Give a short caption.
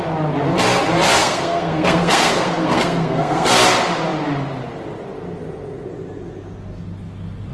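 Two BMW M4s, a Hamann-tuned car and one with an Akrapovič exhaust, their twin-turbo straight-six engines running in a road tunnel.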